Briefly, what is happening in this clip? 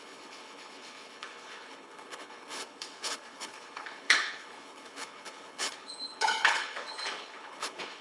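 Fillet knife cutting a whole steelhead on a metal pan, clinking and scraping against the metal.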